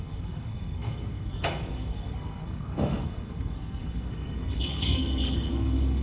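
Rumbling handling noise from a phone carried down a stairwell, with sharp knocks about a half, one and a half and two and a half seconds in. A brief high-pitched sound comes about four and a half seconds in.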